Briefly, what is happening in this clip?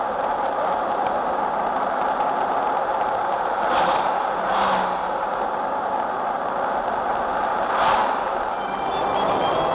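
Jeep Wrangler engine and road noise heard from inside the cabin.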